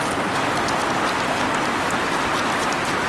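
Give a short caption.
River water flowing: a steady rushing noise that holds at one level, with scattered faint light ticks over it.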